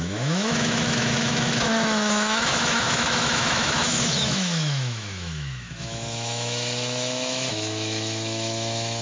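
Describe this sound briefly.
Turbocharged Volvo Redblock four-cylinder race engine idling with a lumpy, pulsing note.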